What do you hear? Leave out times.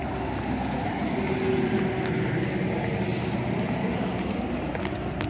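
Road traffic: a vehicle passing on the road.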